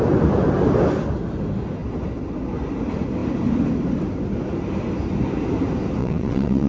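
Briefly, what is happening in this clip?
Passenger train just setting off from a station, its wheels rumbling steadily on the rails.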